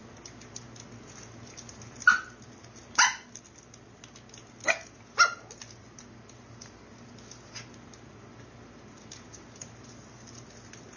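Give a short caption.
Small puppy giving short, high play barks during a tussle over a toy.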